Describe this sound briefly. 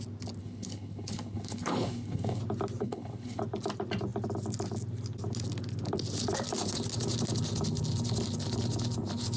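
Small precision screwdriver turning brass terminal screws and hands handling the drill's metal switch housing: a run of light irregular clicks, ticks and scratches.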